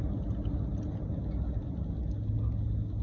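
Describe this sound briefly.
Steady low outdoor rumble.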